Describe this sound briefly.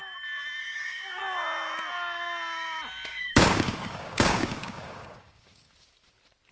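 Agitated voices.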